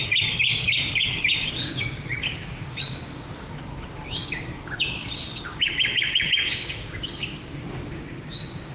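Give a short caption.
Nightingale singing.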